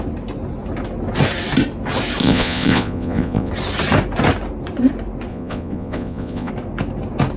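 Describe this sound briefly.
Plastic hand pump drawing air out of a vacuum storage bag.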